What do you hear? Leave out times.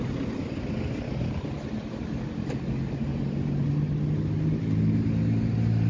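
Street traffic.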